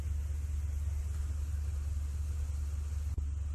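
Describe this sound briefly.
Rescue truck driving, heard from inside the cab: a steady, loud low rumble of engine and road noise.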